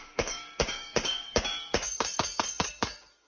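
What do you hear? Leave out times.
Rapid-fire pistol shots from a Smith & Wesson M&P 9mm Carry Comp with a ported, compensated slide.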